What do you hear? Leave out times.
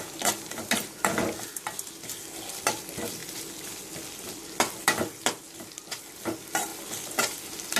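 Onions and tomatoes sizzling as they fry in oil in a metal kadai, stirred with a metal spoon that scrapes and knocks against the pan in frequent, irregular sharp clacks.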